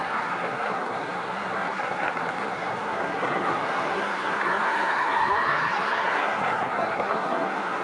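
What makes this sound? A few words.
diesel locomotive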